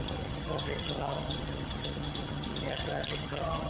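A few sharp clicks of a computer mouse, clustered about three seconds in, over a steady low hum and faint voices.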